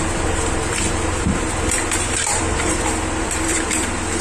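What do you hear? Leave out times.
Clear plastic cassette case and its folded paper insert handled.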